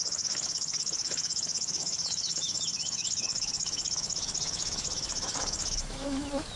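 Insect trilling: a rapid, high, pulsing buzz that stops abruptly about six seconds in, with small birds chirping faintly.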